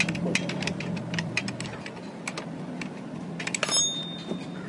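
Ratchet wrench clicking in quick, irregular runs as a bolt on the motorcycle's footrest bracket is turned, over a steady low hum. A thin, high metallic ring about four seconds in.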